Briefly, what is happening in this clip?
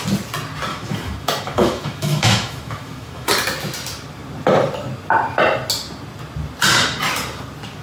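Irregular kitchen clatter: a knife, cutting board and pans knocked and set down while cooking, about a dozen separate knocks.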